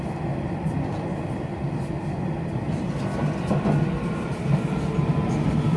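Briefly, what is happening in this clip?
A Nishitetsu Tenjin-Ōmuta Line electric train running, heard from inside the car: a steady low rumble of wheels on rail.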